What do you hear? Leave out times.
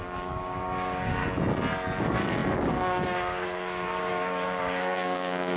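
Saito FA-80 four-stroke glow engine of an RC model plane running steadily in flight, its pitch shifting a little now and then.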